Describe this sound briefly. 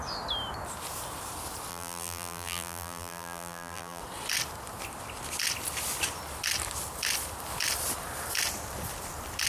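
Outdoor garden ambience with a steady background hiss.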